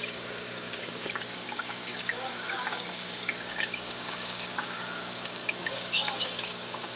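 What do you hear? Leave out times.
Aquarium air bubbler: bubbles rising through a bubble column with gurgling water, over a steady low hum.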